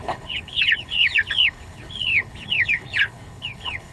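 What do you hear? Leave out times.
Young Rhode Island Red chicks peeping continuously.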